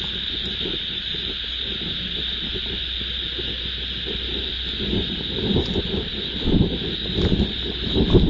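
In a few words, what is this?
insects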